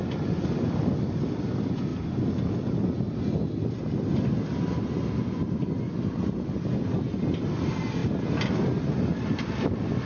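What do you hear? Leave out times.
XGMA wheel loader's diesel engine running steadily under load as the machine drives and pushes into sand with its bucket.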